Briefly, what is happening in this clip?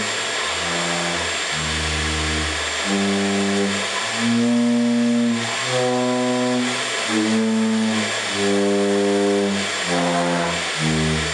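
Wooden pipe organ pipes blown by air from a shop vac hose, sounding a slow tune of held notes one or two at a time. The shop vac's motor gives a steady rushing hiss underneath.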